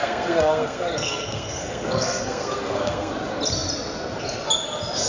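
A basketball being dribbled on a hardwood gym court, with short high sneaker squeaks several times as players move.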